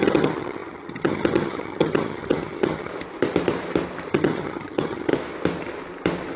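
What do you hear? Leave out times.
Fireworks going off in a continuous barrage.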